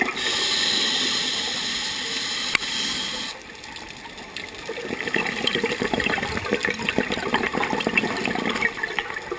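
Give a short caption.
Underwater sound of scuba breathing through a regulator: gurgling exhaled bubbles.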